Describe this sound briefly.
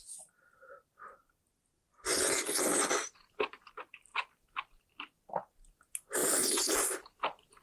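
Close-miked eating of spicy hot pot.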